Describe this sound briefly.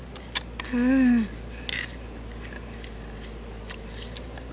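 A metal spoon stirring and tapping in a stone mortar: a scatter of light clicks and scrapes.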